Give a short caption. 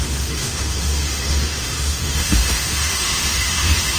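Dabeli pav frying in butter on a hot tava.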